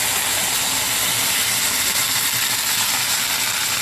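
Loud, steady sizzling and hissing from a wok of flat beans and eggplant frying in hot oil as a little water is poured in.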